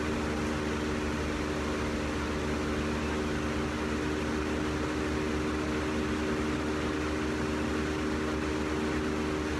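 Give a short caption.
Steady machine hum with a few fixed tones over an even hiss, unchanging throughout.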